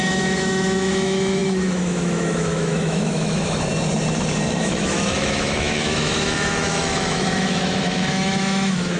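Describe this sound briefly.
Racing two-stroke moped engine with a variator at high revs: its note holds a high, fairly steady pitch, dips when the throttle is eased for corners and climbs back several times, over wind rush.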